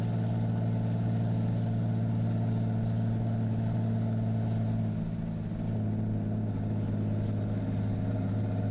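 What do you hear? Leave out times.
6.7L Cummins turbo-diesel inline-six of a 2010 Ram 3500 running under towing load, its straight-piped 5-inch side-exit exhaust giving a loud, steady low drone inside the cab.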